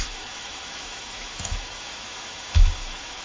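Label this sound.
computer keyboard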